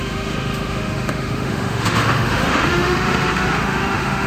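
Countertop electric blender running, blending mango and milk into a milkshake; its churning grows louder and fuller about two seconds in.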